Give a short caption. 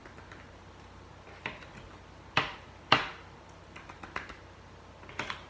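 Plastic knife clicking and scraping against a clear plastic bag as thick paint is scraped into it: a few sharp plastic clicks.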